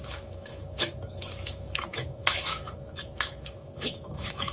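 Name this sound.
slime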